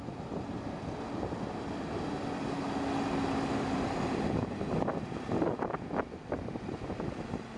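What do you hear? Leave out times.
1997 International 4900 bucket truck driving slowly on gravel, its diesel engine running steadily.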